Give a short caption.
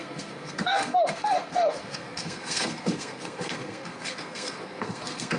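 Young puppies whimpering.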